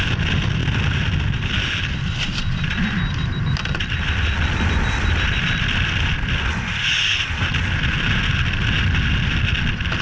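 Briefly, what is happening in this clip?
Heavy wind buffeting the camera's microphone during a skydive.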